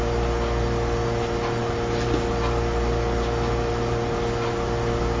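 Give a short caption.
Steady electrical hum with several steady tones in it, and now and then a faint click.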